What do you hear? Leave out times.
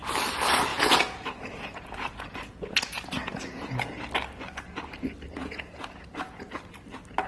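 Close-up eating sounds.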